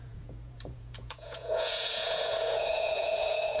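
A few clicks, then about two seconds in the Darth Vader alarm clock radio's speaker comes on with a loud, steady hiss like static from an untuned radio.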